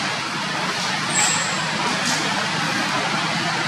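Steady hiss of outdoor background noise, with a brief thin high whistle about one and a half seconds in.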